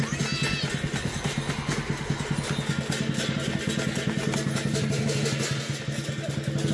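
Lion dance drum with cymbals, played in a fast, steady beat.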